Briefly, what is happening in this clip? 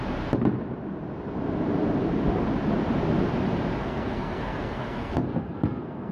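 Aerial firework shells bursting in the night sky.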